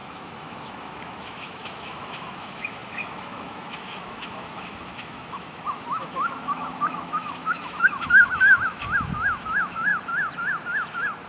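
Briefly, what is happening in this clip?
A bird calling.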